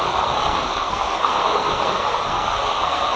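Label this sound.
waves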